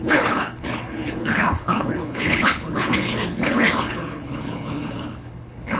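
Corgi puppies play-fighting, growling in short, irregular bursts, with a quieter lull about four and a half seconds in.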